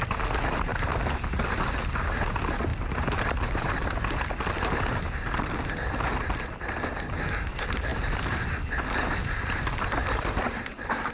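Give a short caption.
Enduro mountain bike ridden fast down a rough trail: tyres running over rocks and dirt.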